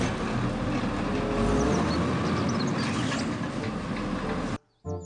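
Automated side-loading garbage truck running at the curb, engine and hydraulics working as its arm lifts a wheeled trash cart to tip it into the hopper. The sound cuts off suddenly near the end.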